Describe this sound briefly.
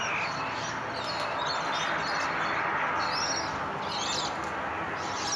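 Dawn bird chorus: many birds chirping and calling at once.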